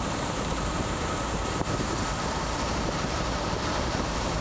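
Steady road, wind and engine noise inside the cabin of a Toyota 4Runner driving on the freeway, with the A/C blower running on high.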